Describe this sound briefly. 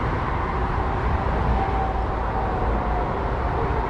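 Airbus A310 (RCAF CC-150 Polaris) jet engines climbing away after takeoff: a steady, loud roar with a faint whine that drifts slightly lower in pitch as the aircraft recedes.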